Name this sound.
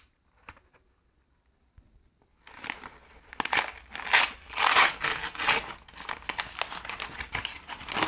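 packaging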